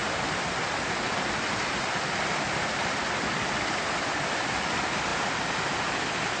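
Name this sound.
waterfall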